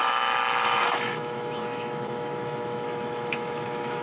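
Loudspeaker of a 1949 Majestic Model 120 television giving a steady hum, with a click and then about a second of loud garbled sound just after the start. The hum comes from failing B+ filter capacitors in the power supply, which are not smoothing the supply.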